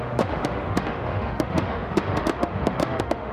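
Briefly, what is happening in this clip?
Fireworks display: a continuous barrage of many rapid pops and crackles from small bursting shells, with no pauses.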